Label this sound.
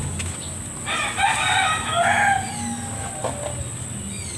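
rooster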